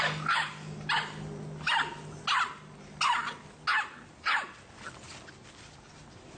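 Boston Terrier puppy barking at a soccer ball: eight short barks, about two a second, stopping after about four and a half seconds.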